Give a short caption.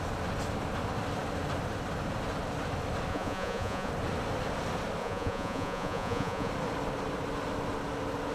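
New Holland CR9090 combine harvester working in the crop: a steady drone of engine and threshing machinery with a held hum.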